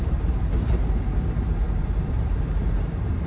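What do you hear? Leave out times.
Cab noise of a 2003 Land Rover Defender 90 Td5 on the move: the five-cylinder turbodiesel engine running under way, with tyre and road noise, a steady low rumble.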